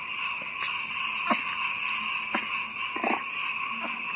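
Steady, high-pitched chorus of night insects, continuous throughout, with a few faint clicks and a brief low rustle about three seconds in.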